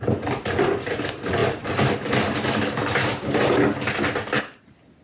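Rummaging for colouring pencils: a quick, irregular run of rustling, scraping and small clattering knocks, which stops about four and a half seconds in.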